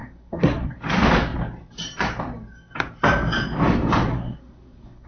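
Several sharp knocks and thuds, with swells of rustling, scraping noise between them.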